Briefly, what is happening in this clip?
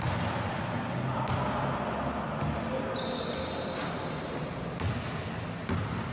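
A basketball thudding on the hard court floor and hoop during shooting practice: about six sharp knocks at irregular intervals. Short, thin high squeaks come and go among them.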